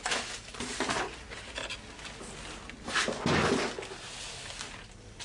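Bubble wrap and packing paper rustling as bubble-wrapped handbags are lifted out of a shipping box, with a thud about three seconds in as one is set down on a table.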